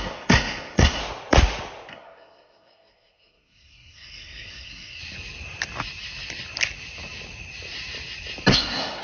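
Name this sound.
pistol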